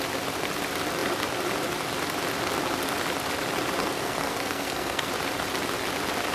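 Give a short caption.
Steady rain falling on the forest foliage: an even hiss sprinkled with faint drop ticks.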